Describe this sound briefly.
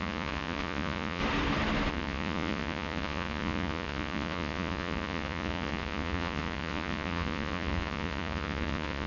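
Steady machine hum with an even hiss, like a running fan, with a few faint clicks and light knocks.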